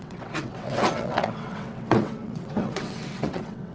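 Handling noise from a cardboard kit box and plastic packaging: rustling and scraping with a few light knocks as a vacuum-formed plastic parts tray is moved about in the box.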